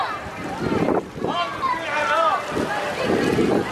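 Voices of people talking and calling out in short, rising and falling phrases, with gusts of wind on the microphone.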